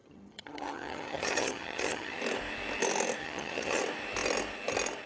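Electric hand mixer switched on about a second in, running steadily as its twin beaters churn crumbly gram-flour and ghee dough and scrape around a glass bowl.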